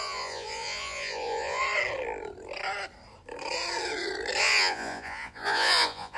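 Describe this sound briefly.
Pigs grunting and squealing.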